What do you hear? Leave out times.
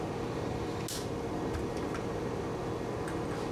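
A small electric motor runs steadily with a constant hum. Now and then sharp metallic clicks and clinks of hand tools sound over it.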